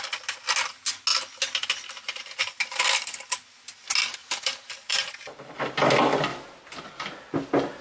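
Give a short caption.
Phillips screws being backed out of an aluminium floodlight housing with a screwdriver: a stream of small irregular metal clicks, clinks and short scrapes as the screws, tool and metal case are handled and the screws are set down on the desk.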